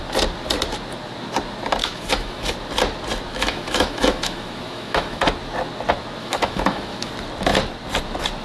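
Hand screwdriver turning out small screws from the plastic underside of a Roomba 675 robot vacuum: a run of irregular sharp clicks and ticks.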